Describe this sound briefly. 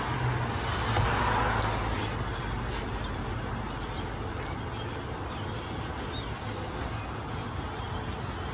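Parking-lot ambience: a steady low rumble of cars and road traffic.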